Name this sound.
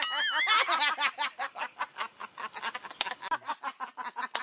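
laughter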